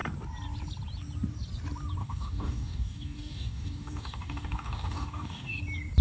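Birds chirping and trilling, over a low note repeating about twice a second. A hoe strikes dry earth once just after the start, and there is a dull thump about five and a half seconds in.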